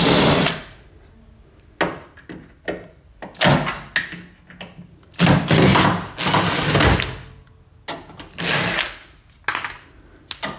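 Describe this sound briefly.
Cordless drill-driver running in several short bursts, backing out the screws that hold a front-loading washing machine's front cabinet cover. Small clicks and knocks of handling come between the bursts.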